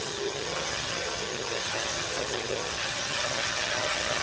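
Razor MX350 electric dirt bike's electric motor and chain drive running under throttle: a whine with a hiss over it, the whine's pitch dipping and rising a few times and then holding steady.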